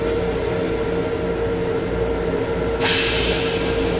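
Steady running noise and hum of an M7 electric railcar, heard from inside its restroom. About three seconds in, the toilet's rinse water sprays into the stainless-steel bowl with a short hissing rush lasting under a second.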